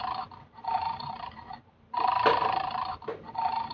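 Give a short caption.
Recorded snoring played through the small speaker of a battery-powered bulldog toy game.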